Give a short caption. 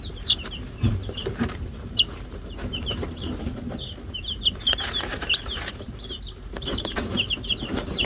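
A brood of Wyandotte chicks peeping steadily, many short high cheeps overlapping. A few soft thumps and rustles come through.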